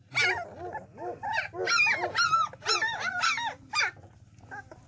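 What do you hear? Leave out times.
A litter of young German shepherd puppies whining and yelping, many high-pitched cries overlapping.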